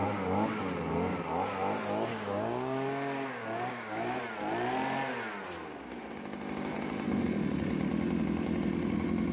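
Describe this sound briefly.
Oshima petrol earth auger's small two-stroke engine running with the auger spinning free in the air, not drilling.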